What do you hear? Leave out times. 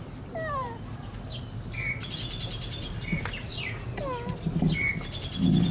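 Short, high animal calls scattered through the stretch, many of them chirps sliding down in pitch.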